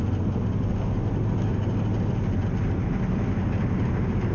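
Fishing boat's engine running steadily as the boat travels at speed, a constant low hum over the rush of the wake and wind.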